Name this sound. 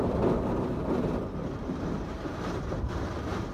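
car wash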